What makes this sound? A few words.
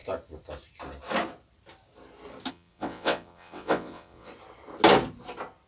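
angle grinder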